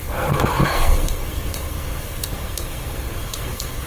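Computer mouse clicking: about six single, separate clicks spread over a few seconds.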